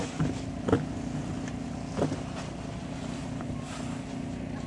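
Steady low hum of a boat motor running, with a few light knocks from fishing tackle being handled in the boat during the first two seconds or so.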